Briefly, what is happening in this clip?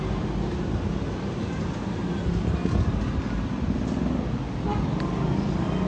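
Steady low hum of road traffic, with no distinct events.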